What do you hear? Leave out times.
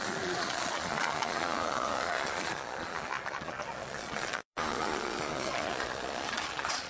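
Skateboard wheels rolling on smooth concrete, with a few sharp clicks from the board.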